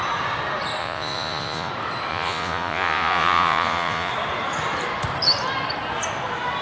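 Volleyball rally in a large hall: sharp ball contacts, the loudest near five and a half seconds in, over a steady din of voices from spectators and neighbouring courts.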